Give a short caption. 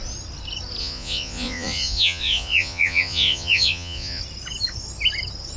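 Bush ambience: many birds chirping and whistling, with quick, varied calls throughout, over a steady high insect drone.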